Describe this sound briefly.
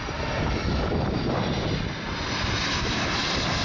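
Twin-engine jet airliner on landing approach with gear down, passing low overhead.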